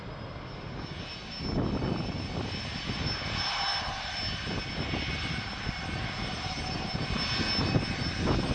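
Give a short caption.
Jet airliner engines running: a steady rumble.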